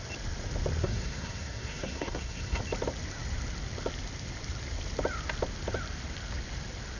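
Outdoor wind rumble on the microphone with scattered light knocks and clicks from the kayak and fishing gear. About one and a half seconds in comes a quick run of about six short high beeps, and near the middle a few bird chirps.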